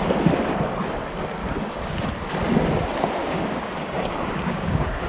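Wind buffeting the microphone over small lake waves washing and splashing against a stony shore.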